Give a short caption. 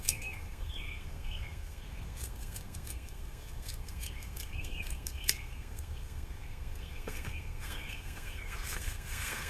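Hand scissors snipping in short runs of sharp clicks, with birds chirping in the background.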